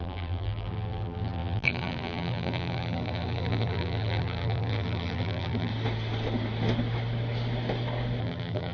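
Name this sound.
track machine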